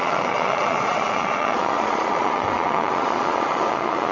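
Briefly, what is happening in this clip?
Radio-controlled model trucks running.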